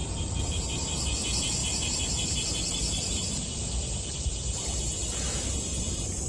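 Insects calling in a fast, even pulsing trill that stops near the end, over a steady low rumble of outdoor background noise.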